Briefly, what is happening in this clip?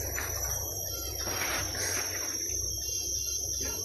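Steady high-pitched insect chorus of forest crickets or cicadas, with a couple of faint snaps of footsteps in leaf litter.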